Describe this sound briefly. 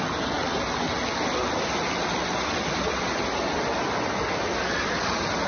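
Steady rush of water from a rocky waterfall stream, an even hiss with no breaks.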